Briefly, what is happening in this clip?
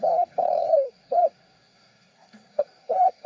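Spotted dove cooing.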